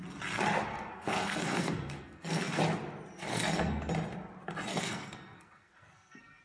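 Rustling and scraping in about five bursts of a second or so each, as a hand and jacket sleeve move over and lift gritty asphalt roof shingles.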